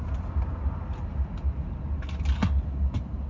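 Low steady rumble inside a car cabin, with a few light clicks from small plastic pieces of a phone holder being handled.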